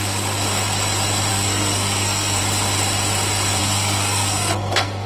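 Hot air rework station blowing on a circuit board to desolder a small surface-mount capacitor: a steady airy hiss over a low hum. The hiss cuts off near the end, and two light clicks follow.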